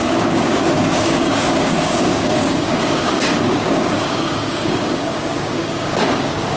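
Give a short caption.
Steady running noise of the machinery at a mobile apple press, with a few sharp knocks and scrapes as a shovel clears pressed apple pulp off the press into a small loader's steel bucket.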